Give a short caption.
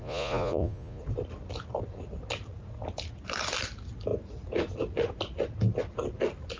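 Close-miked eating sounds.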